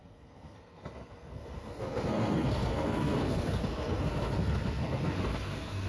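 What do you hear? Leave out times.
JR Shikoku 2700 series diesel limited express train passing close by, its wheels clattering on the rails.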